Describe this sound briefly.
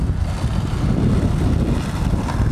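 Skateboard wheels rolling on street asphalt.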